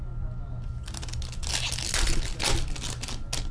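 Foil hockey card pack wrapper crinkling as it is torn open by hand. It starts about a second in and is loudest around the middle.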